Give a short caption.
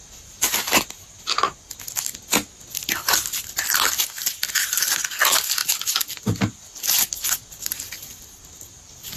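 Hands squeezing and kneading glossy pink glitter slime: wet, sticky pops and crackles of trapped air coming in irregular clusters with short quiet gaps.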